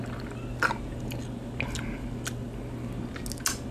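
Mouth sounds of a man drinking sake through a juice-box straw and tasting it: a few soft clicks and lip smacks spread out, the loudest near the end.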